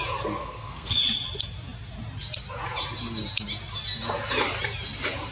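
Macaque squeaking: several short, very high-pitched calls, with a few sharp clicks in between.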